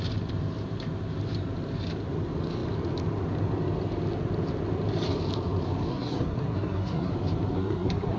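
Steady low rumble of engine and tyre noise heard inside a moving vehicle, with a few faint light ticks.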